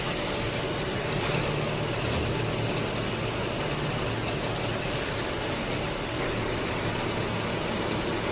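Hydraulic cutting and beading machine for metal utensils running, a steady low mechanical hum with a rough noise over it as a metal container is held spinning between its spindles. The hum swells briefly near the end.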